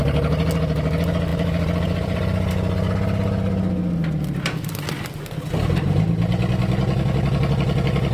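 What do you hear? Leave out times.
Old 4x4 pickup truck's engine running while driving off-road.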